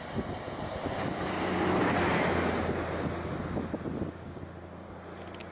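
Small twin-engine business jet running its engines on the runway: a broad rushing roar that swells to a peak about two seconds in and then eases off, over a steady low hum, with wind buffeting the microphone.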